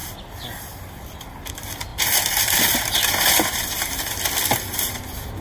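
Packing paper crumpling and rustling as a plastic planter tier is pulled out of its cardboard box, starting about two seconds in, with a few light knocks.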